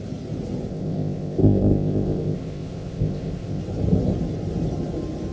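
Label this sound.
rumble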